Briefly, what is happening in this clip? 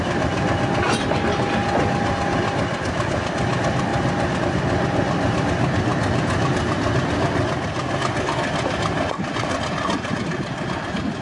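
Diesel locomotive working a train, its engine running steadily with wheel clicks over the rail joints.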